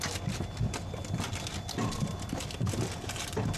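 Irregular clicks, knocks and rattles of medical gear being handled in an ambulance's patient compartment, as the crew unclip the ambulance's equipment from the patient on the stretcher to switch her over to the flight crew's.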